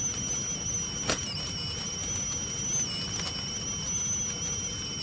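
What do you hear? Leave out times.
Stovetop tea kettle whistling at the boil.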